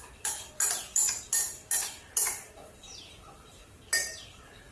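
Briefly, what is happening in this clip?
A spoon stirring tea in a stemmed glass, clinking against the glass about a dozen times.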